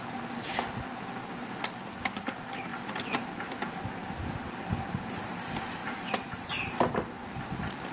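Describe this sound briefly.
Screwdriver turning the small metal screws of a plastic switch-and-socket board cover, with scattered clicks and scrapes over steady background noise.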